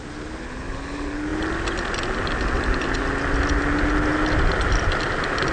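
Kugoo Kirin G3 electric scooter's 1200 W motor whining, the pitch rising slowly as it accelerates. A rushing noise of tyres and wind grows louder from about a second in, with scattered light ticks.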